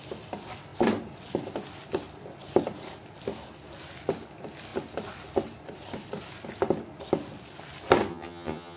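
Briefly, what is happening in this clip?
A hand squishing and slapping chicken pieces through a thick gram-flour and spice marinade in a metal bowl.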